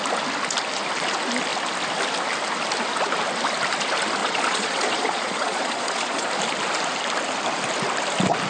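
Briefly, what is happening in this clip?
River water flowing, a steady low rush.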